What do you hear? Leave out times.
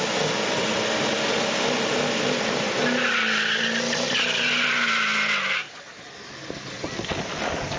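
Diesel pickup trucks doing burnouts: the engine is held at high revs over the hiss and squeal of spinning tyres on pavement.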